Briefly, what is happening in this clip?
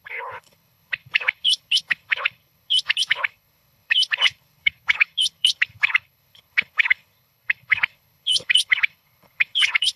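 Common quail calling over and over.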